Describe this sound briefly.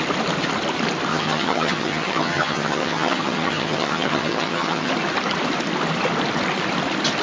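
Small woodland stream running steadily over stones in a shallow cascade, with a few faint clicks.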